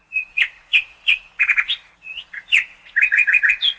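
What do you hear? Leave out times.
Small bird chirping.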